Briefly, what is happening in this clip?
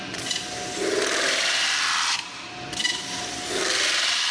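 Metal spinning lathe working a spinning sheet-metal cone.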